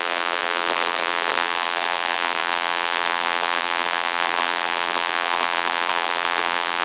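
Steady rushing of the River Lyn, a rocky moorland river tumbling over boulders and small white-water falls, getting a little louder about a second in.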